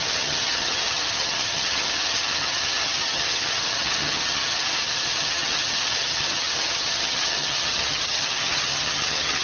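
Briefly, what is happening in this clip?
Heavy rain pouring steadily, with a low steady hum from an air conditioner unit running close by.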